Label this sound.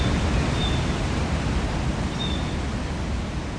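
waterfall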